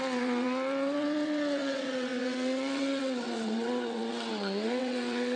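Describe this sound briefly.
Sport motorcycle engine revved hard during stunt riding.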